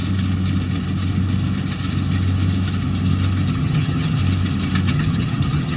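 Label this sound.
combine harvester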